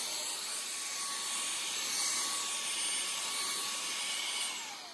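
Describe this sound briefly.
Lydsto Duo Plus cordless handheld vacuum running with a steady high motor whine and rushing air, its pitch shifting a few times as the suction load changes.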